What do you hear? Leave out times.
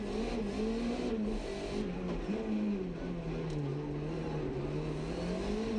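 Renault 5 GT Turbo's turbocharged 1.4-litre four-cylinder, tuned to about 300 hp, heard from inside the cabin while driven hard on track. The engine note climbs and drops over and over as the car accelerates and lifts.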